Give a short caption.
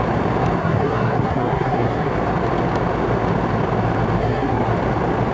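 Car engine and tyre noise heard from inside the cabin while driving at steady road speed.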